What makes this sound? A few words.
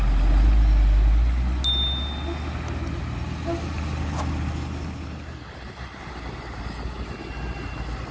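truck engine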